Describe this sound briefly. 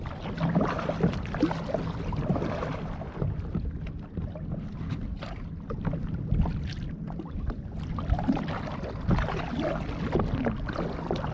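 Double-bladed kayak paddle dipping and splashing in the water, stroke after stroke, with water swishing around the kayak.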